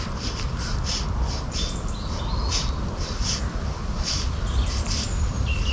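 Small birds chirping in short, irregular high notes, with a few brief whistled calls near the end, over a steady low rumble.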